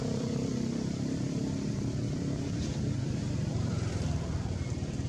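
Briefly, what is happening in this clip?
Steady low rumble of a motor vehicle engine, its pitch drifting slowly.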